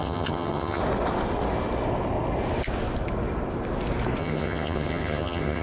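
Steady wind rumble on the microphone, with a few light clicks and one sharper click about three seconds in.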